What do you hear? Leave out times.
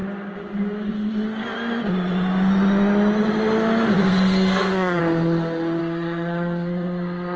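Citroën C3 R5 rally car's turbocharged 1.6-litre four-cylinder engine driven hard, its pitch climbing and dropping again and again through gear changes and braking.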